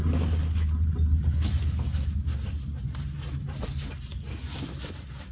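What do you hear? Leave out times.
Paper towel rustling and rubbing as a wet stained glass panel is wiped dry. Under it runs a low steady hum from the sink area that slowly fades.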